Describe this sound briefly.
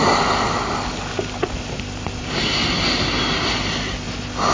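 A person breathing slowly and deeply through a held yoga stretch.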